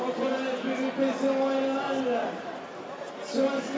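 Stadium ambience of men's voices calling and talking across the pitch, with one long drawn-out call in the first half.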